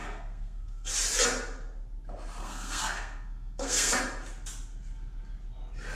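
Steel drywall trowel scraping setting-type joint compound across the wall and against the hawk, in a series of separate scraping strokes about a second apart.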